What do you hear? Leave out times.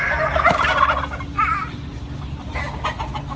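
Roosters crowing and hens clucking.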